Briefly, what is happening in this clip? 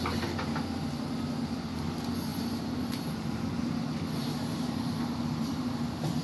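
JCB backhoe loader's diesel engine running steadily while the machine works with its front bucket lowered on a dirt track.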